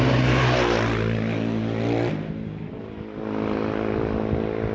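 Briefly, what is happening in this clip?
A motor vehicle approaching along the road and passing close by.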